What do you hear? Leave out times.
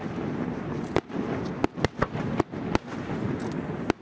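Aerial firework shells bursting in quick succession.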